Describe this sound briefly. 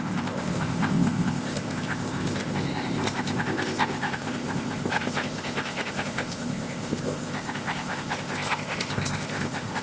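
A dog panting, faint and steady, with light scattered clicks underneath.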